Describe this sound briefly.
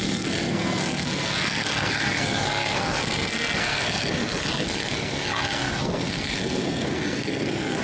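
Holden VK Commodore's V8 engine held at high revs through a burnout, the revs rising and falling, with the rear tyres spinning and smoking on the bitumen.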